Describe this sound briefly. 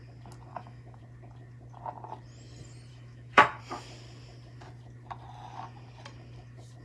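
Small objects handled by hand at close range: scattered light clicks and brief rustles.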